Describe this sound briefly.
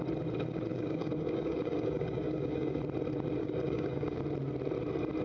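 Harley-Davidson V-twin engine running steadily under load as the motorcycle pulls up a mountain road.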